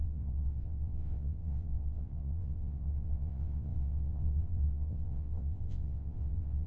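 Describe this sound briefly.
Sprinter cargo van driving along a gravel road, heard from inside the cab: a steady low rumble of engine and tyres, with scattered faint ticks.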